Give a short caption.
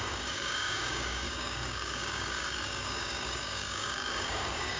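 Bench grinder running steadily, its abrasive wheel grinding away a white plastic part pressed against it by hand, with a loud, continuous whine and rasp.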